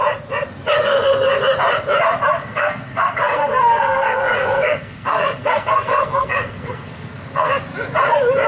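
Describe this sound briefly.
Brown village dogs yelping and barking in quick, overlapping bursts for most of the stretch, broken by a few longer wavering cries.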